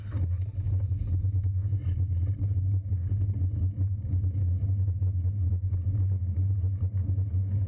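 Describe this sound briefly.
Heavy low rumble of wind buffeting and road vibration on a seat-post-mounted GoPro Hero 2 camera in its housing while the bicycle rides.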